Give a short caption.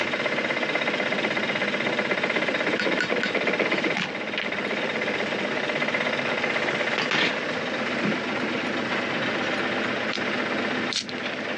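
Sailboat's auxiliary engine running at a steady idle, with a few sharp clicks above it.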